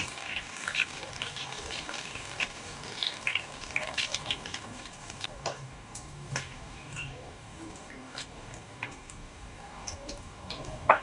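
Hot oil faintly sizzling and crackling in a frying pan as fried egg chops are lifted out of it with a wire skimmer, the crackles thinning out over time. A few sharper clicks near the end.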